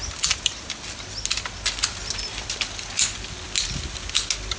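Pruning shears snipping through yellow apricot (mai vàng) branches: an irregular series of sharp clicks, a dozen or more, the strongest a little past three seconds in.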